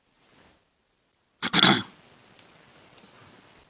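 A man clearing his throat once, about two seconds in, in otherwise near silence, followed by two faint clicks.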